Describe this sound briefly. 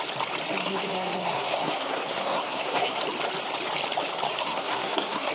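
Shallow rocky stream flowing steadily, water trickling and babbling over stones.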